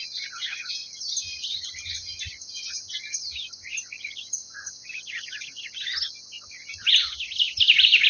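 A chorus of small birds chirping and twittering, with many quick high calls overlapping, getting louder and busier for a couple of seconds near the end.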